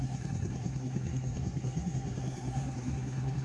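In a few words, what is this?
tractor engine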